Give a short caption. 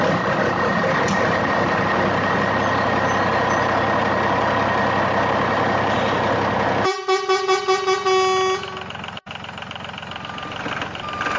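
Tractor engine sounds. A steady engine runs.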